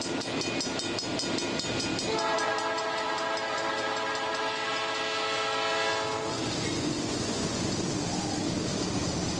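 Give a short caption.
Horn of an approaching GE C40-8M diesel freight locomotive sounding three blasts, long, shorter, long, over the train's steady running sound.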